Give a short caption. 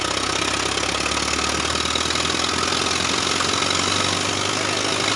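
Truck engine running while the truck drives along a road, a steady low engine note under road and wind noise.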